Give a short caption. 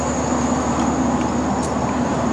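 Steady mechanical drone with a low hum, from a motor running in the background.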